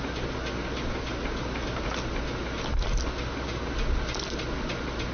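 Close-up eating sounds: chewing cheesy instant noodles, with a few faint clicks of a metal fork and a dull low bump about two and a half seconds in.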